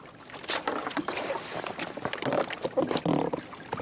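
Water splashing and sloshing at the side of a kayak as a sea bass is held in the water and released by hand, in irregular splashes that are loudest midway.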